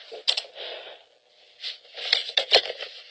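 Paper rustling and shuffling, with a few sharp clicks and taps in a short burst about two and a half seconds in.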